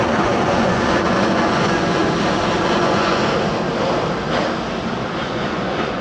Night of blue moon. Quiet night interrupted by the passing airplanes.
Zoom H6